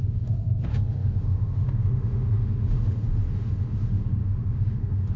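Steady low rumble of a vehicle engine running, with faint higher tones over it.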